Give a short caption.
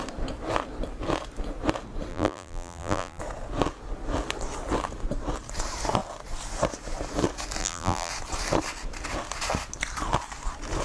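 Close-miked crunching and chewing of shaved ice in the mouth.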